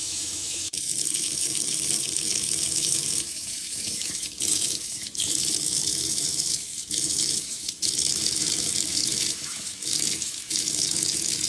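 Kitchen tap running into a stainless steel sink, the splashing changing again and again as hands are washed and rubbed under the stream.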